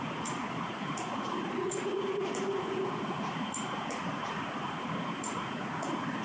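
Computer mouse button clicks, about eight short, sharp clicks at uneven intervals, against near-silent room tone.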